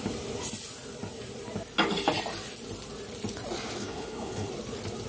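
Metal spatula scraping and knocking against an iron tava as a roti is turned and pressed, over a steady hiss from the cooking; the loudest clatter comes about two seconds in.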